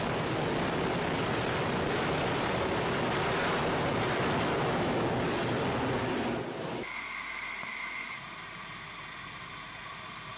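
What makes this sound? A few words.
jet engine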